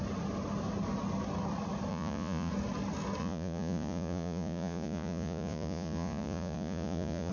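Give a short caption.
A steady, unchanging low mechanical hum over a constant background noise.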